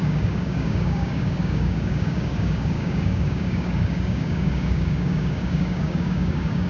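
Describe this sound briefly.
Steady low rumble of a DART light rail train running, heard from inside the passenger car.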